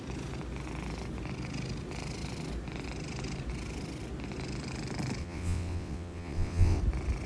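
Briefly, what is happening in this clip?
Domestic cat purring steadily close up.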